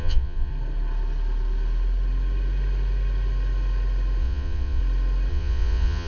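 Ministock race car's engine running at steady revs, heard from inside the cockpit as a loud low drone. There is one sharp click about two-thirds of half a second in, and the drone dips briefly near the end.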